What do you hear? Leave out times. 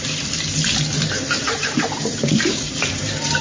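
Kitchen tap running into a stainless steel sink while a plastic baby bottle is rinsed under it, with occasional knocks of the bottle and its parts against the sink.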